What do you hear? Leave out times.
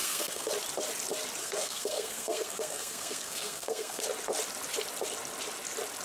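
Food sizzling in a hot wok.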